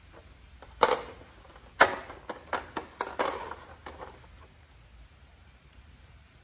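Handling noise from the parts of a Mityvac hand vacuum pump kit: a run of sharp clicks and rustles, two loud ones about a second apart followed by several smaller ones that die away after about four and a half seconds.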